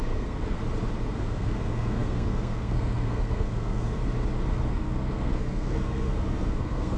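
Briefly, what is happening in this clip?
Steady road noise inside a car cruising at highway speed: a low engine and drivetrain hum under the rumble and hiss of tyres on wet pavement, even throughout.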